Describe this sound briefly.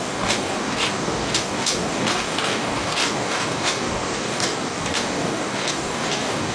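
Plastic layers of a Cube4You 3x3x7 cuboid puzzle clicking as they are turned by hand.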